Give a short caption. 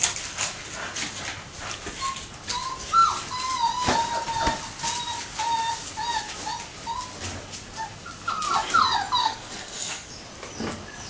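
Nova Scotia Duck Tolling Retrievers whimpering.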